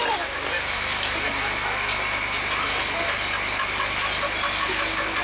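Miniature live-steam locomotive hissing steam as it stands at the station, with faint clicks coming more often in the second half.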